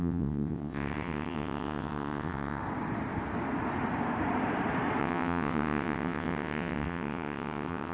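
Low wind rumble on the microphone, abruptly replaced about half a second in by the even noise of road traffic, which swells to a peak midway and slowly eases off.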